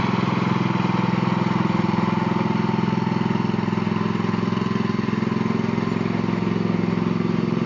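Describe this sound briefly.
Snapper rear-engine riding mower's small engine running steadily as the mower is driven.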